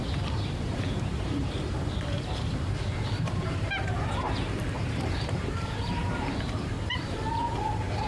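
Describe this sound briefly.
Three short, sharp animal calls.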